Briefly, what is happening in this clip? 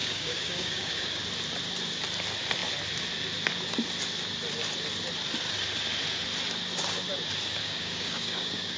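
Steady insect chorus: a continuous high-pitched buzz with no break, with a few faint clicks and rustles scattered through it.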